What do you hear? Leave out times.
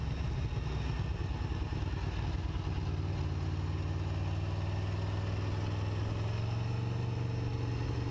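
Aprilia Tuono V4 1100 RR's 1077 cc V4 engine running at a light, steady throttle.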